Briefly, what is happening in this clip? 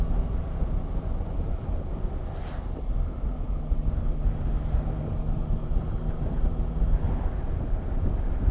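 Yamaha Tracer 9 GT's three-cylinder engine running while riding, with its note stepping up and down several times as throttle and gears change, under a low wind rumble.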